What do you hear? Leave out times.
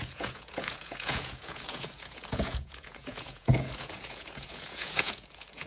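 Clear plastic packaging crinkling and rustling as plastic-sleeved diamond-painting kits are slid out of a Ziploc bag, with a few thumps as the packs are laid on the desk.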